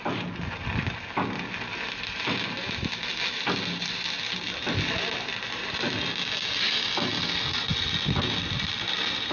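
Stick welding arc burning on steel plate: a steady crackling sizzle with irregular sharp pops as the electrode runs up a vertical seam, the hiss growing brighter from about halfway through.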